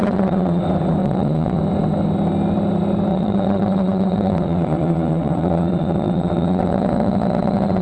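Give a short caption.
DJI F550 hexacopter's six electric motors and propellers running with a loud, steady buzz, heard right on the airframe. The pitch drifts up and down as the flight controller varies motor speed in flight.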